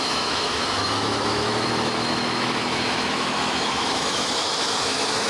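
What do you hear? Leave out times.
Road cars driving over a railroad grade crossing, engine and tyre noise passing one after another.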